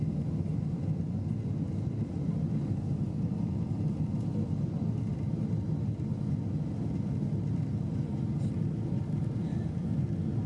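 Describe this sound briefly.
Cabin noise inside a Boeing 747-8 airliner on descent: a steady low rumble of its engines and the airflow past the fuselage, with a faint steady hum in it.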